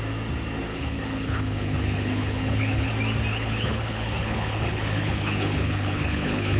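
An engine running steadily at a low pitch, with people talking over it. A quick run of four short, high, rising chirps comes about two and a half seconds in.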